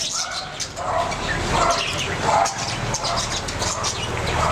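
Birds calling over and over, short rough calls about every three-quarters of a second, over a steady low background hum.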